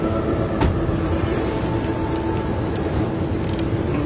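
Cinematic commercial soundtrack: a sustained drone of held tones over a dense low rumble, with a sharp click about a second in and a few quick clicks near the end.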